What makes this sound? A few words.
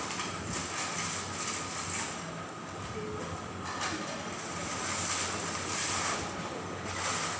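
mechanical hum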